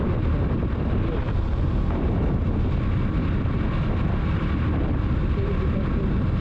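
Motorcycle riding at speed: loud, steady wind rumble on the microphone over the running engine.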